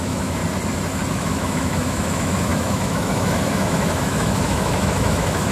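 Bimo Extreme rice combine harvester running steadily as it cuts through the rice, its engine and machinery a continuous low drone that grows slightly louder toward the end as it comes closer.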